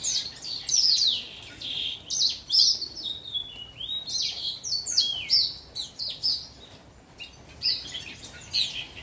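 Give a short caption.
Young house finch singing: long runs of rapid, high warbled notes that slide up and down, phrase after phrase, with short pauses between phrases.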